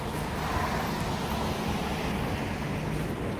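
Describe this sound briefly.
Road traffic: cars driving past on a city street.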